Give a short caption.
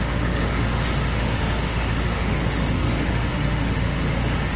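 Vintage biplane's piston engine running at low, taxiing power with the propeller turning, a steady low drone with no change in pitch.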